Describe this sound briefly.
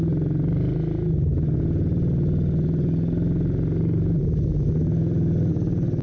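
Small motorcycle engine running steadily while riding, heard from on the bike.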